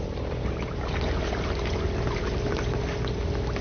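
Outdoor ambience over a pool of water and water beads: a steady low rumble with a faint steady hum, and scattered light ticks of water on the surface.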